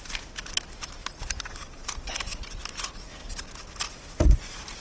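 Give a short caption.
Plastic handling noise from a DJI Mini 3 Pro drone as its folding arms are swung out: small clicks and faint rustling.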